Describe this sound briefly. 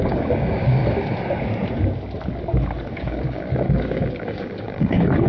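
Scuba diver's exhaled bubbles gurgling out of the regulator, heard underwater.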